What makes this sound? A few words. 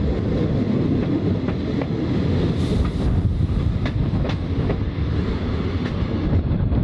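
railmotor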